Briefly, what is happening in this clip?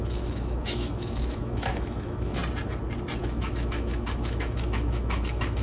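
Scissors cutting a kraft paper envelope in a long run of short snips, with the paper rustling, over a low steady hum.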